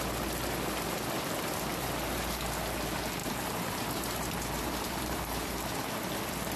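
Steady rain falling on a paved backyard: an even hiss of drops with a low rumble underneath.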